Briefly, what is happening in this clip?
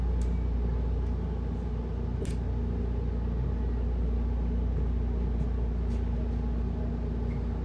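Inside a New Flyer XDE40 diesel-electric hybrid bus under way: a steady low drivetrain and road rumble.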